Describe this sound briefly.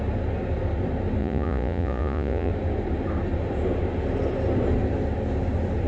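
Heavy mining machines running together: the diesel engines of a Liebherr 9400 excavator and a CAT 785C haul truck during loading.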